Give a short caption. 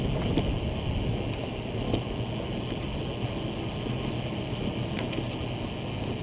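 Steady wind noise on the microphone and tyre rumble from a recumbent trike rolling along asphalt, with a few faint clicks.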